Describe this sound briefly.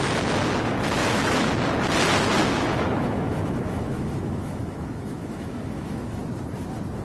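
An Iowa-class battleship's 16-inch main guns firing a salvo.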